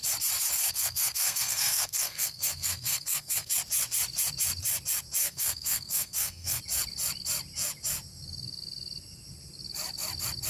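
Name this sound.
insect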